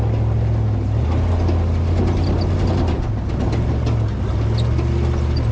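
Off-road vehicle's engine running at low revs, its pitch dropping and rising a couple of times as the throttle changes, with light clicks and rattles over it.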